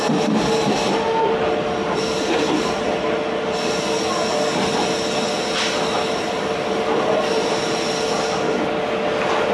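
Meitetsu 4000 series electric commuter train running, heard from inside the car: steady running noise with a steady hum and scattered clicks from the wheels, growing louder near the end.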